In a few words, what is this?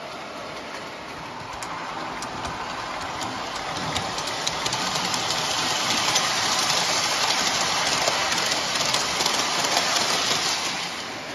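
model train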